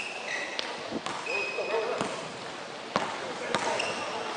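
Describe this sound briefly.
A basketball being dribbled on a gym's hardwood floor during a game, with scattered bounces and sneakers squeaking on the court, in an echoing hall with voices in the background.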